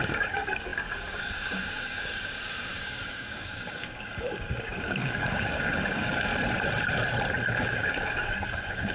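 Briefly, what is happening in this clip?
Underwater sound of a scuba diver breathing out through a regulator.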